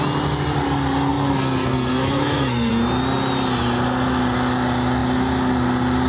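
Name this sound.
truck engine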